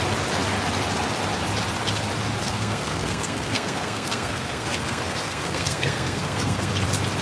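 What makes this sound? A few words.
rain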